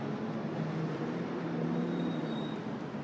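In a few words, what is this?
traffic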